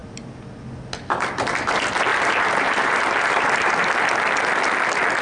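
The last faint notes of a concert band die away, then an audience breaks into applause: a few single claps just over half a second in, quickly swelling into steady, full applause.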